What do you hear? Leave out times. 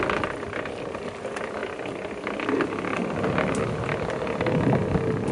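Onewheel Pint X electric board rolling along a plank boardwalk: its tyre gives a continuous rumble over the boards, with a rapid patter of clicks from the plank joints.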